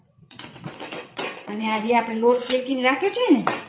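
A steel spoon clinking and scraping against a steel cooking pan in sharp knocks, followed by a louder pitched, wavering sound that ends in a quick downward slide.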